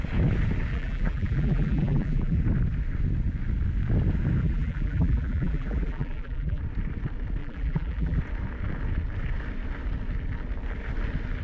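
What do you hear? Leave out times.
Wind noise buffeting the microphone over a Specialized Epic 8 Evo mountain bike rolling along a dry dirt singletrack, with steady tyre and trail noise throughout.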